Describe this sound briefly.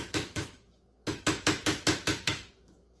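Meat mallet's pronged face pounding lemongrass stalks on a cutting board, bruising them to release their aroma. Scattered lighter knocks come first.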